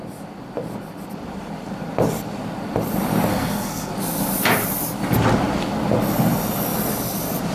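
Pen stroking across an interactive whiteboard: two spells of scratchy rubbing as lines are drawn, one about three seconds in and one about six seconds in, with a few light knocks of the pen tip.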